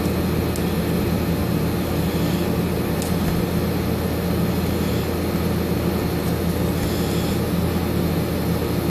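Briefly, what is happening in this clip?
Steady low hum with an even hiss, typical of an air-conditioning unit running, with a couple of faint ticks.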